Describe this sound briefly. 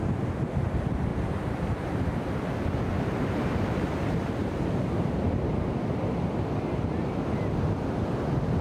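Ocean surf.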